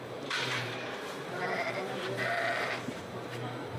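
Sheep bleating a couple of times in the show pens, after one sharp knock about half a second in, over a steady low hum of the hall.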